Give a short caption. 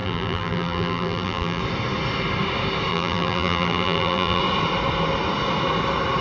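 Airbus A320 jet engines whining at low taxi power as the airliner rolls past, a steady rumble under several held whining tones that slowly grows louder.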